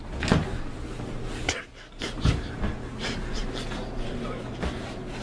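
A dog breathing and snuffling close by: short, noisy breaths at irregular intervals.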